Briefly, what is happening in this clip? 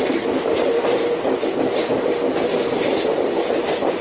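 Train rolling along jointed track: wheels clicking over the rail joints over a steady running drone.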